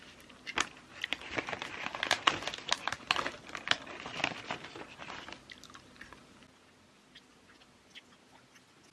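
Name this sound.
cookie crushing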